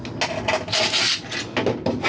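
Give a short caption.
Irregular scraping, rubbing and knocking of metal parts being handled and pulled loose as a scrap air-conditioning unit is taken apart by hand.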